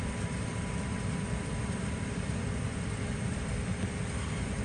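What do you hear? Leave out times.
Steady cabin noise inside a Boeing 787-8 Dreamliner on descent: a low rumble of engines and airflow heard at a window seat.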